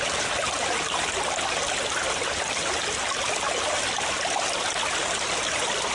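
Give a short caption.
Steady water ambience, like a stream, an even rushing wash with a fine crackle running through it.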